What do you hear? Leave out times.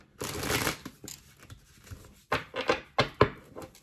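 Tarot and oracle cards being shuffled and handled: a run of quick card snaps and taps, with a few longer swishing shuffles.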